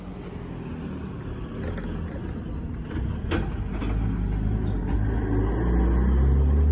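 A motor vehicle passing on the street, its low engine hum growing louder and peaking near the end, with a few light clicks along the way.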